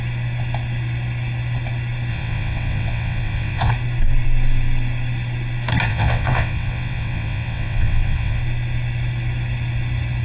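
Computer keyboard keys clicking as a search term is typed: a couple of keystrokes about three and a half seconds in and a quick run of several about five and a half seconds in, over a steady low hum.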